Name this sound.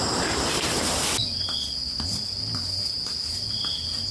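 insect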